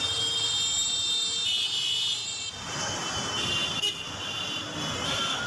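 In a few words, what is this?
vehicle horn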